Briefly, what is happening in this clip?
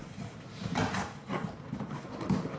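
Cardboard shipping box being cut open and its flaps pulled apart: scattered scraping and rustling of cardboard.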